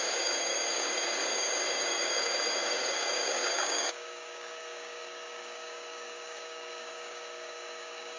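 A 2-horsepower pool pump motor running with a hiss and several steady high whining tones; it runs hot, which the owner puts down to worn bearings. About four seconds in it cuts to a new pool pump running much more quietly, a steady even hum.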